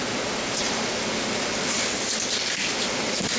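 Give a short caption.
Polyethylene vacuum-bag sheeting rustling and crinkling in scattered bursts as it is handled and pulled back from a glued bent-plywood lamination.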